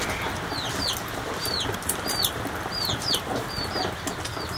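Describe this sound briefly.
Small birds chirping.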